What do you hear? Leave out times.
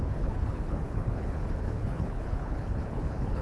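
Wind buffeting the microphone as a steady low rumble.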